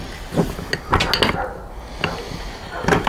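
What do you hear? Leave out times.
Irregular sharp clicks and knocks of NP241 transfer case parts being handled by hand: the chain, sprockets and case metal knocking together and against a wooden workbench.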